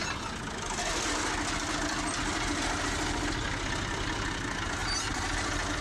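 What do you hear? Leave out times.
Massey Ferguson MF 240 tractor's three-cylinder diesel engine running steadily.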